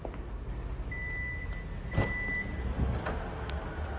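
Tailgate of a 2017 Hyundai Santa Fe opening: a steady high beep lasting about a second and a half, a sharp latch click in the middle of it, and a second click about a second later as the hatch lifts.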